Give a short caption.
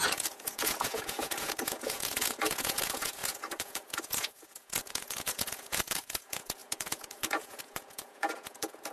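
Plastic wrapping crinkling and tearing as a Poké Ball tin is unwrapped, in dense, irregular crackles and clicks.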